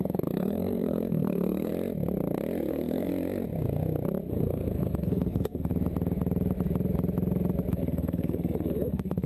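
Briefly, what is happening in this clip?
Dirt bike engines heard from the rider's seat.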